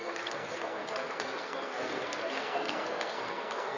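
Busy table tennis hall: celluloid-type plastic balls clicking off bats and tables at many neighbouring tables, irregular and overlapping, over a steady background of voices.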